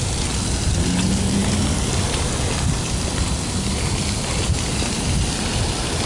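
Pop-up lawn sprinkler heads spraying, a steady rain-like hiss of water falling on grass and wet pavement, with a low rumble underneath.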